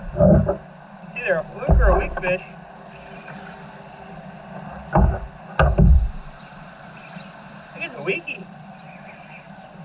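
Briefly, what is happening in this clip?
Scattered knocks and bumps from handling a rod and landing net in a plastic fishing kayak, a few of them sharper, over a faint steady background.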